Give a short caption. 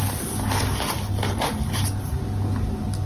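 Hands handling a watch on its padded cushion and a cardboard presentation box.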